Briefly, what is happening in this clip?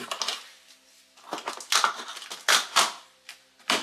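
Cardboard shipping box being handled and its packing tape slit open with a knife: irregular scrapes, taps and crackles of cardboard.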